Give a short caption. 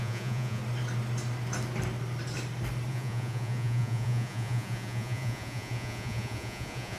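Engine hoist with a Honda K24 engine hanging from it being wheeled across the garage floor.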